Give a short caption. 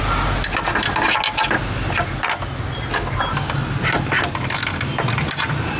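Ratchet wrench clicking in short, irregular runs as 10 mm bolts are loosened, with sharp metal ticks.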